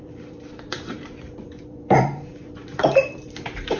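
A person coughing twice, sharply, about two and three seconds in, with a faint click about a second in.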